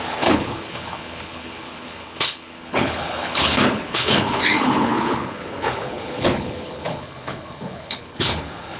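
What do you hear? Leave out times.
Plastic bottle blow moulding machine running: a steady hum with frequent clanks and repeated hisses of compressed air.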